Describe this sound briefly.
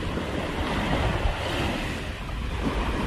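Sea surf washing on a stony shore, with wind buffeting the microphone.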